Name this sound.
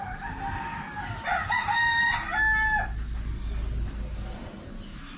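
rooster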